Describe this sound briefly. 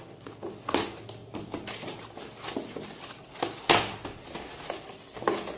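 Cardboard box being opened and handled: flaps and sides rustling and scraping, with a few sharp knocks and taps of the box.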